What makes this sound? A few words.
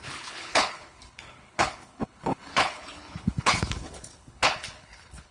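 machete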